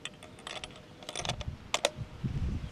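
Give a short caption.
Wind buffeting the microphone, with scattered small clicks and rustles.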